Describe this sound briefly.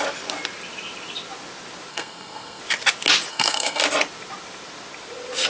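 Card and double-sided tape being handled while the tape is stuck down: scattered taps, clicks and rustles.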